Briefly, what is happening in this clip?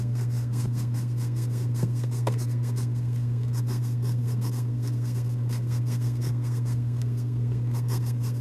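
Graphite pencil scratching on paper in quick, short back-and-forth strokes, shading fur texture, over a steady low hum.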